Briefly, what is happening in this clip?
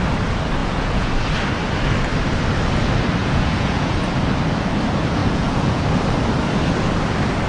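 Steady wind buffeting the microphone over the continuous wash of ocean surf.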